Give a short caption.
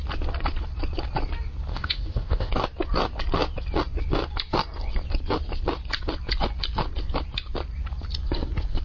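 Close-miked wet chewing and mouth smacking as a person eats soft, fatty pork belly, a quick irregular run of sticky clicks and smacks.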